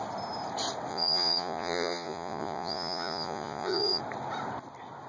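Lab/Shepherd mix puppies whimpering: a few short, high squeaks a second or two apart, with a brief rustle in the middle.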